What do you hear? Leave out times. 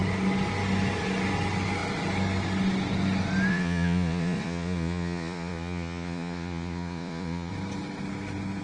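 Kubota DC70 rice combine harvester's diesel engine running steadily under load while cutting.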